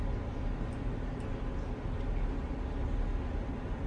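Steady low hum and hiss of background noise, with no distinct events.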